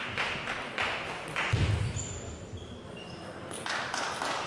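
Table tennis balls clicking off tables and bats at several tables at once, irregular light ticks echoing in a sports hall, with a low thump about two seconds in.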